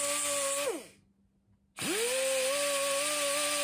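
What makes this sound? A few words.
die grinder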